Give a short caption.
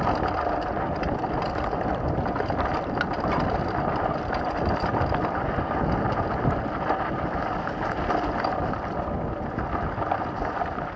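Mountain bike rolling fast over a dirt forest trail: knobby tyres on dirt with chain and frame rattle, and a low wind rumble on the microphone.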